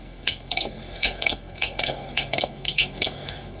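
Heritage Barkeep single-action revolver's hammer being cocked and let down again and again with the cylinder out: a run of light metal clicks, about four a second, some in quick pairs. The action has just been lubricated with CLP and works pretty slick.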